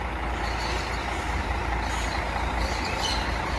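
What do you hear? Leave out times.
Diesel coach bus engines running at low speed in a bus yard.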